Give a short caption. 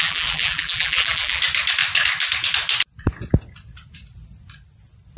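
Spray paint can being shaken hard.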